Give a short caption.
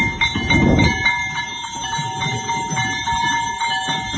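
A metal bell rung rapidly and without pause, its ringing tones held steady throughout.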